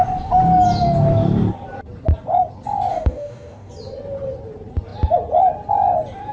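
Bangkok-type zebra dove (perkutut) cooing: a quick run of short staccato coo notes and a longer drawn note, breaking off about one and a half seconds in. Quieter scattered coo notes follow, with a few sharp clicks.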